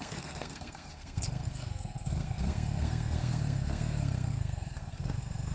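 Suzuki Gixxer SF 150's single-cylinder engine catching on a push start about a second in, with a sharp click, then running steadily. It has to be bump-started because the self-starter no longer works on its failing battery.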